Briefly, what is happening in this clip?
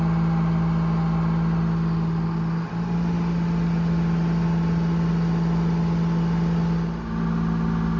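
Three-cylinder Detroit Diesel two-stroke engine powering a circular sawmill.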